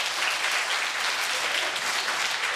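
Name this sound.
audience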